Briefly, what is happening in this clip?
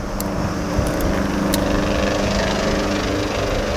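A steady low engine drone with a gently shifting pitch, over the irregular rumble of wind on the microphone.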